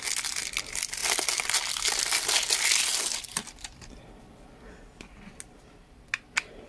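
Thin clear plastic packaging bag crinkling as a rubber radio antenna is pulled out of it, for about three and a half seconds. Then it goes quieter, with two short clicks near the end as the antenna is brought to the handheld radio's connector.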